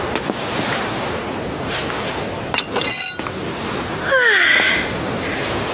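A ring-handled metal stiletto clinks and rings on a hard floor about two and a half seconds in, over a steady rush of wind. A short falling tone follows a moment later.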